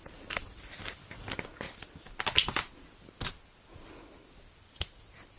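Puppy scratching and pawing at the inside of a pet carrier: irregular bursts of scratching and rustling with sharp clicks, the busiest about two and a half seconds in.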